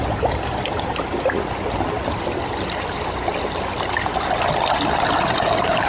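Water poured from a plastic bottle into the open mouth of a hydration-pack bladder, a steady trickling pour. It grows louder over the last couple of seconds and cuts off just before the end.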